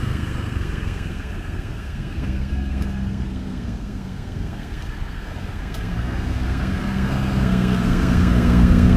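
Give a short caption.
Road traffic with a steady low rumble of passing vehicles.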